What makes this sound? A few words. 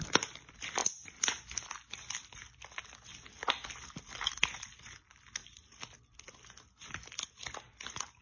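slime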